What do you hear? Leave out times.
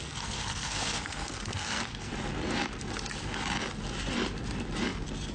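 Close crunching of fluffy freezer frost being bitten and chewed, a quick run of crisp, crackly crunches repeating throughout.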